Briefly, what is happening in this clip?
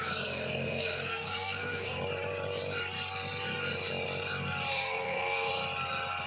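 Backpack brush cutter's small petrol engine running at high speed, its pitch wavering up and down as the cutting head goes through tall grass.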